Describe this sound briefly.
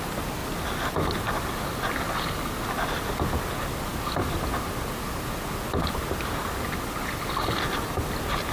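Kayak paddle strokes.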